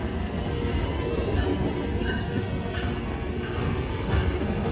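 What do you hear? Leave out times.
Loram rail grinder train rolling past close by, its power cars running and its grinding stones working the rail.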